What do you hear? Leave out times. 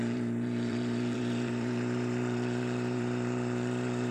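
Portable fire pump's petrol engine running steadily at high revs, pumping water out to the attack hoses.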